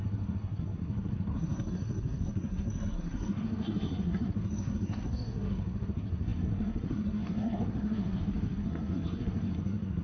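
Motor vehicle engine running steadily with a low rumble.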